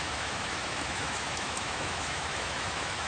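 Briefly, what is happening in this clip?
Steady rain falling: an even hiss with faint, scattered drop ticks.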